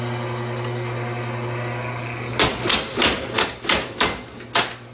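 Power hammer at work: its motor runs with a steady hum, and about two and a half seconds in the ram comes down on the Stopbox Pro pistol lockbox in a quick run of about seven blows, roughly three a second.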